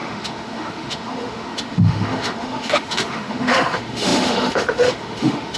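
Handling noises from work on the wiring: a single low thump about one and a half seconds in, followed by a run of light clicks and brief rustles.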